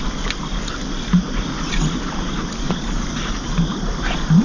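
Kayak drifting on a calm river: faint, scattered light knocks and clicks of the boat and gear over quiet water.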